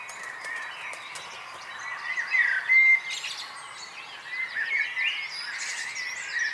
tondatei.de: nonnenhorn, morgenstimmung, vögel